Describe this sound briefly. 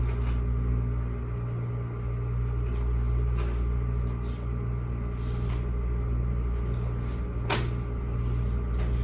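Classroom room tone: a steady low hum with a few faint steady tones over it, and scattered small clicks and taps now and then.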